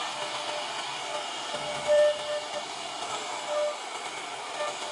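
CNC router spindle running with its bit cutting into a wooden panel: a steady rushing hiss with a pitched whine that comes and goes as the bit bites, and brief louder surges about two seconds in and again near the end.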